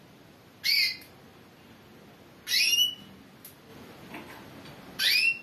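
Female Spanish Timbrado canary calling: three short rising calls a couple of seconds apart, with a faint shorter call between the second and third.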